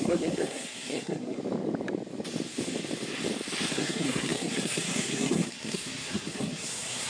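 Pressure washer running, a steady rough drone as the spray plays over a fence.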